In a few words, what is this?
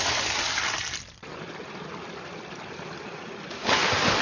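stream water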